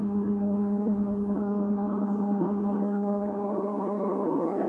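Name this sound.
gong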